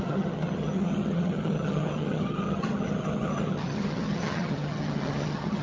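Engines of a field of saloon stock cars racing together on an oval, a steady massed drone with tyre and track noise.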